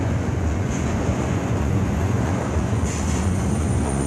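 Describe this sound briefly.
Double-stack intermodal freight cars rolling past: a steady, loud rumble of steel wheels on rail. Brief high wheel squeals come now and then.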